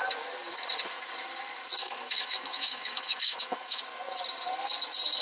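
Steel bolts and clamp plates clinking and rattling as they are handled and fitted together on a steel welding table: scattered sharp metallic clinks with light scraping between, busiest near the end.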